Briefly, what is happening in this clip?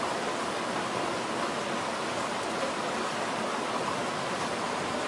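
Steady, even rushing hiss of outdoor ambience with no distinct events.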